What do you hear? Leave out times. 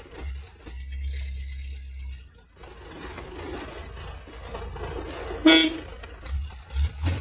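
Running engine and road noise heard from inside the cab of a light truck on the move.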